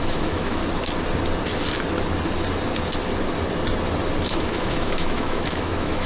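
Thin plastic card sleeves rustling and crinkling under nitrile-gloved hands as a trading card is handled and slid into a sleeve, with scattered small ticks.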